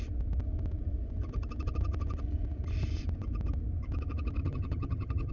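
Barn owls calling in a nest box during a feeding: short hissing, snore-like calls about every three seconds, with rapid chittering ticks between them, over a faint steady low hum.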